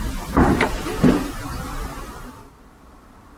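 Three dull thumps over a low rumble, fading to quiet about two and a half seconds in.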